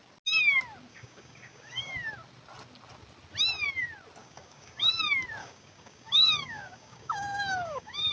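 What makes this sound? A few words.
kitten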